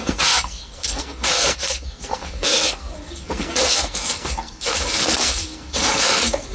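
Hand trowel scraping dry cement powder out of a paper sack and tipping it into a metal basin: repeated short scrapes and pours, roughly one a second.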